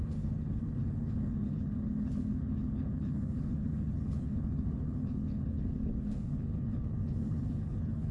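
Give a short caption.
Blizzard wind buffeting the camera's microphone, a steady, loud, low rumble, with faint scattered ticks over it.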